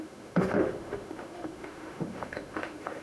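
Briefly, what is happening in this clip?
Close-miked chewing of dry clay cubes coated in roasted nakumatt clay paste: a steady run of small, sharp crunches and crackles.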